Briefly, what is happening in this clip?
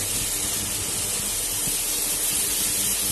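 Tomato and onion masala sizzling steadily in a nonstick pan as it is stirred continuously, the tomatoes frying down until they soften.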